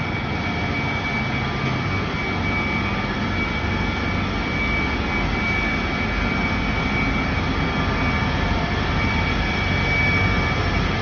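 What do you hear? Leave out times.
Flour mill machinery grinding wheat, running steadily with a constant rumble and a high whine.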